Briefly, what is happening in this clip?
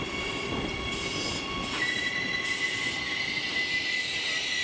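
Adelaide Metro 4000 Class electric multiple unit pulling into the platform: wheels rumbling on the rails with high whining and squealing tones over the top.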